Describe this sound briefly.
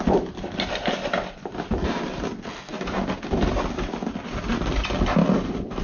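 Cardboard gift box being handled and opened: knocks and thunks as the box and its windowed card lid are moved about and set down on the table.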